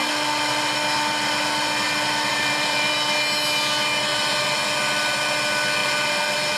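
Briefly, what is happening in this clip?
CNC wood lathe carving a spiral twist into a turning wooden baluster with its router spindle: a loud, steady machine whine of several tones over the hiss of cutting wood.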